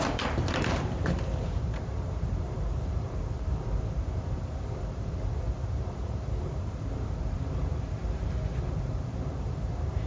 Nördliche Innenstadt, Potsdam, Germany - Nightingale floor - a pressure of creaks, squeaks and groans
Walking over the spectacularly creaky floor of the disused library/sports hall in ZeM (Brandenburgisches Zentrum für Medienwissenschaften - Brandenburg Media College). This impressive building is a legacy from the DDR, now used as a college but scheduled for demolition in the future. This recording was made walking over the wooden floor in the near dark trying to avoid empty shelves and somewhat precarious piles of discarded items stacked there. The idea of the 'nightingale floor' comes from Japan, where such a creaky floor was used to forewarn of approaching people and guard against attacks by stealthy assassins.
24 October 2016